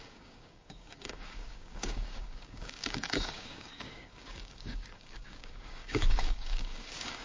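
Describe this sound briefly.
Pumpkin vines and dry leaves rustling and crackling as they are handled and pushed aside.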